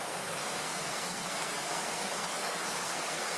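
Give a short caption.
Heavy thunderstorm rain pouring down, a loud, steady hiss.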